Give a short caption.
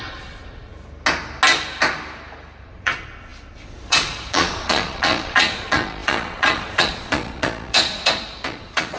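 Hammer blows on the steel frame of a Rieter G38 ring spinning machine as it is levelled during installation.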